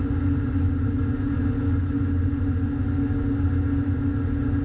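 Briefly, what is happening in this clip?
Harvest machinery running loud and steady: a combine harvester and tractor engine drone with a steady hum.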